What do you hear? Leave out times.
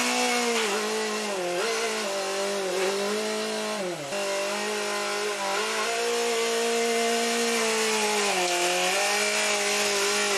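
Telehandler engine running hard under load, its pitch rising and dipping over and over as the throttle and hydraulics are worked to move the hay grapple.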